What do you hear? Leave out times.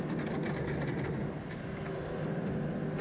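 John Deere backhoe's diesel engine running steadily as the boom and bucket dig, heard from the operator's seat, with short knocks and scrapes of the bucket now and then.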